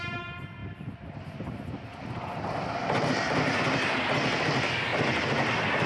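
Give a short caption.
Locomotive horn sounding two long blasts as an express passenger train approaches.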